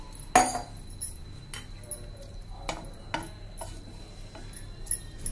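Wooden spatula stirring cut cluster beans and tomatoes in a frying pan, knocking and scraping against the pan in a string of irregular clicks, the loudest a sharp knock about half a second in.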